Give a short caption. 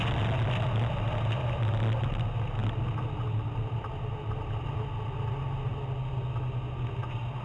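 Car engine and wind rush heard from inside the cabin at high speed.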